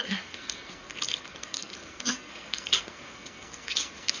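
Close-miked eating sounds: biting into and chewing a chocolate-coated biscuit snack, with scattered sharp crackles and mouth clicks, busiest just at the start.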